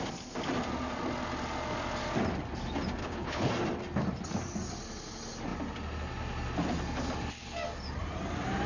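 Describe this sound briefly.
Natural-gas automated side-loader garbage truck at work: the engine runs while the hydraulic arm lifts and empties carts, with knocks from the carts and several short air hisses.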